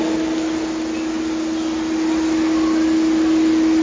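A steady low single-pitched tone from the public-address sound system, swelling slightly over a faint hiss.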